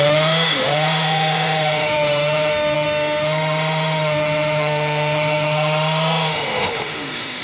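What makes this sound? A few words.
chainsaw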